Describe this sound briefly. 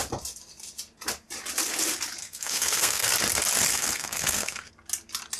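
Clear plastic bags of model-kit parts crinkling as they are picked up and shuffled about by hand, in bursts with a few brief pauses.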